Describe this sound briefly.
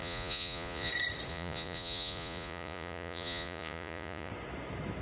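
Short metallic clinks and rattles of a diesel fuel nozzle's parts and a pipe wrench being handled on concrete, in several separate bursts, over a steady background rumble.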